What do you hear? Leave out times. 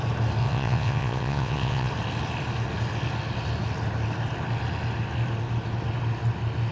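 Passenger train hauled by GE diesel-electric locomotives running along the track and drawing away.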